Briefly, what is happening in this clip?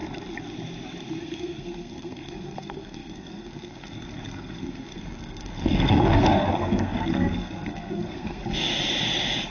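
Scuba regulator breathing underwater.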